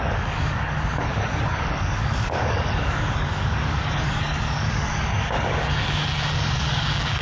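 Steady low wind rumble on the camera microphone, broken by a few scattered sharp clicks. In the second half the high whine of an 80mm electric ducted fan jet comes in faintly and grows.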